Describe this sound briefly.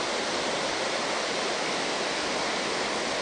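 Shallow mountain river flowing steadily over a pebble bed and small riffles, an even, unbroken rush of water.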